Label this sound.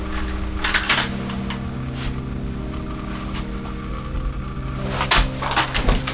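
film score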